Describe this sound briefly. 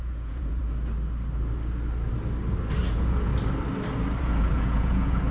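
A motor vehicle's engine running and getting steadily louder, with a few sharp clicks and knocks over it.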